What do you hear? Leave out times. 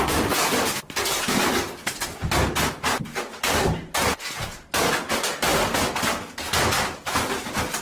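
Irregular heavy thumps and bangs of something being bashed against the floor.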